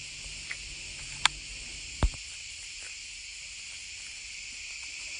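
Steady high-pitched insect chirring in rural open country. A sharp click about one and a half seconds in and a louder knock just under a second later stand out above it.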